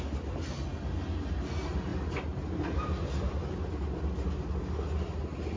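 Freight train rolling along, heard from aboard a car: a steady low rumble with a few sharp clacks of the wheels over rail joints.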